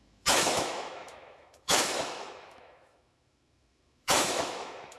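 Three single shots from a 9mm CZ pistol: the first about half a second in, the second about a second and a half later, and the third after a longer pause near the end, each trailing off for about a second.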